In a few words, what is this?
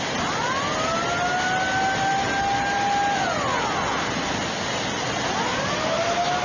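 siren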